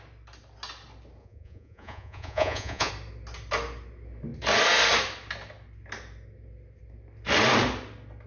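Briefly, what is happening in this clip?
Cordless power tool driving a lift-kit bolt into the ATV's rear suspension. It runs in three short bursts.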